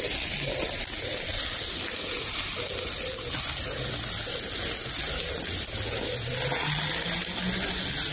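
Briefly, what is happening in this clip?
Meat sizzling over a charcoal grill: a steady high hiss with scattered sharp pops and crackles.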